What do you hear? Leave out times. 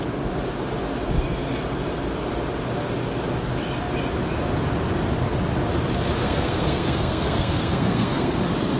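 Automatic car wash heard from inside the car's cabin.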